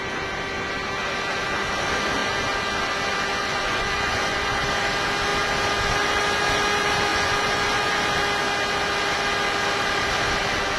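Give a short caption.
Electric motor and propeller of a Tek Sumo flying wing in flight, heard from its onboard camera: a steady whine at a nearly constant pitch over a rush of air noise.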